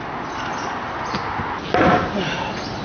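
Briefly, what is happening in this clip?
Shovel blade and sledgehammer striking a fence post's concrete footing to break it up. First comes a run of sharp, irregular clanks and scrapes.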